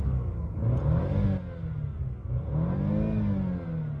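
BMW car engine revved in park, rising and falling in pitch twice.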